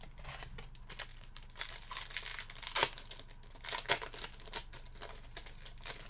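Crinkling and rustling of a trading-card pack wrapper being handled, with two sharper, louder crackles about two and a half and three and a half seconds in.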